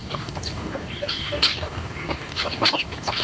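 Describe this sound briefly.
Red-winged blackbirds and chickadees calling at a seed feeder: a dense run of short, sharp chips and ticks throughout.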